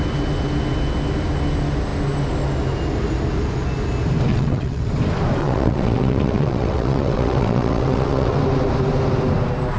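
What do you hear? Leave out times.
Quest Kodiak's single turboprop engine and propeller running steadily on final approach, with a high turbine whine and rushing air.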